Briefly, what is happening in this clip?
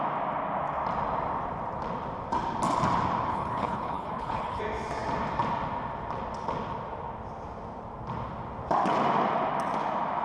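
Racquetball ball strikes and bounces, sharp cracks at irregular intervals, each ringing on in the enclosed hardwood court, with players' voices between them.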